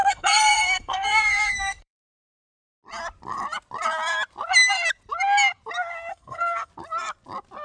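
Pig squealing: a fast run of short, high-pitched squeals, a pause of about a second, then another run of squeals that grow shorter and fainter toward the end.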